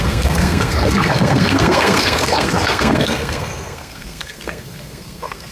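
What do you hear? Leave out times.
Double-bladed kayak paddle dipping and splashing in the river as a kayak passes close by, with water washing at the bow.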